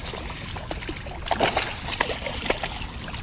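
A hooked bowfin being fought in at the bank on rod and reel: water splashing and sloshing with short knocks and rustles, most of them between about one and two and a half seconds in, over a steady high-pitched whine.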